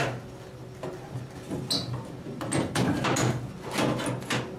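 A series of sharp clicks and knocks as an LED tube is worked into the plastic tube holders of a 4-foot fluorescent fixture, knocking against the fixture's sheet-metal housing. The loudest knock comes a little over three seconds in.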